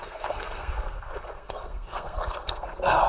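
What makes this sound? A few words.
fish splashing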